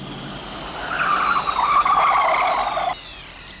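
Black Pontiac Firebird Trans Am driving along a road, with a high whine that falls steadily in pitch throughout. Tyre squeal comes in about a second in and cuts off suddenly just after three seconds.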